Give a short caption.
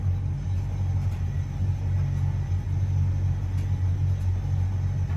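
Hotpoint Reversomatic 9327 vented tumble dryer running on its low-heat drying cycle: a steady low rumble from the motor and turning drum, with faint scattered ticks.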